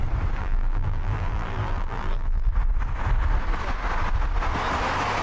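Strong gusting wind buffeting the microphone: a heavy low rumble that rises and falls with the gusts, with a rushing swell about four and a half seconds in.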